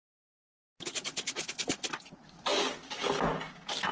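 After a second of silence, a quick rattling run of clicks, about ten a second, then scraping and knocks as the timing cover of a 12-valve Cummins is pulled off the engine's front.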